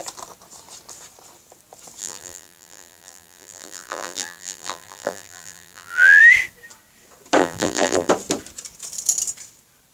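A person whistling once, a short rising whistle about five and a half seconds in. About a second later there is a quick run of roughly six short, sharp sounds.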